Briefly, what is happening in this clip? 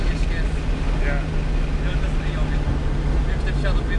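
Mitsubishi Lancer Evolution VIII's turbocharged four-cylinder engine heard from inside the cabin under hard acceleration.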